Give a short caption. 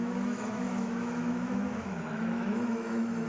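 Drift cars' engines revving hard, their pitch rising and falling over and over as the drivers work the throttle through the slides, with tyres squealing on the pavement.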